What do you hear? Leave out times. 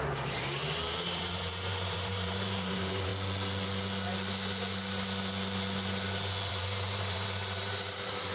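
A brief hiss of water spraying from a hose.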